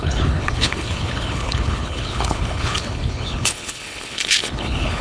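Light scattered clicks and metal rattles from an EarthWay push garden seeder being handled and adjusted, with one sharper click near the end.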